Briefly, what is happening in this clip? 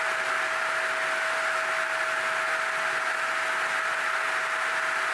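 Lignuma TR 800 disc sawmill running steadily with its chain feed conveyor moving: an even mechanical whir with one clear steady tone in it.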